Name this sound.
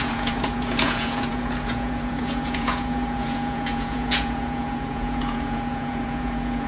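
measuring cup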